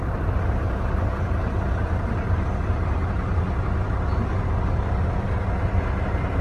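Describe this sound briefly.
Mack MP8 inline-six diesel engine of a 2017 Mack CXU613 day cab idling steadily.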